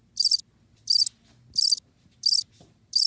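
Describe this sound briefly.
Insect chirping, cricket-like.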